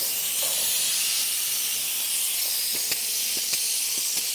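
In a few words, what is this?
tyre inflator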